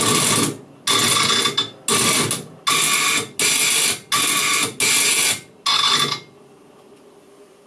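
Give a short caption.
Tornado-S missile vane servo motor running in a rapid series of short bursts, each a buzz with a steady whine in it, as the control board drives the vane to new angles.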